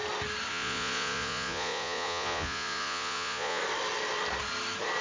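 AEG QX7 Animal cordless stick vacuum cleaner running steadily at a normal loudness: a constant motor whine over rushing suction air. There are a few light knocks as the floor nozzle is pushed about.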